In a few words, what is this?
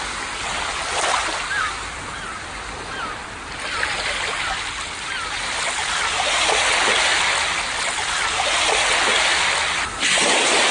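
ocean waves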